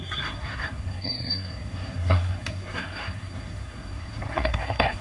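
Kitchen knife cutting through the crust of a slice of white bread against a plastic cutting board, in a few short, faint strokes.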